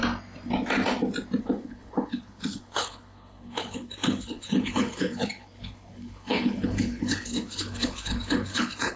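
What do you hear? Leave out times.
Metal spatulas chopping and scraping a freezing blueberry ice cream base on the steel plate of a rolled ice cream cold pan. The sound comes in repeated bursts of quick taps and rasping scrapes, with short pauses between them.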